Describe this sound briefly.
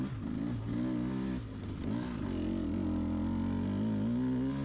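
Enduro dirt bike engine, heard close from the rider's position, revving up and down again and again with the throttle over rough ground.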